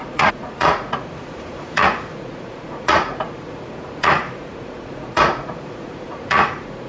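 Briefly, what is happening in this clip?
Union Switch & Signal FN-16 DC railroad crossing flasher relay running.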